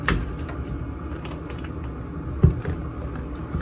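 Light clicks and crinkling of a plastic bag as whole spices are handled, with a sharp click about a third of a second in and a louder knock a little past halfway.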